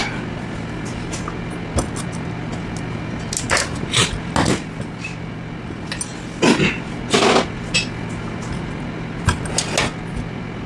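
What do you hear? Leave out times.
Irregular clicks, taps and light clatter of metal parts being handled on a DeSisti 1K lamp fixture under repair: the lamp holder, housing and screwdriver knocking together, with a low steady hum underneath.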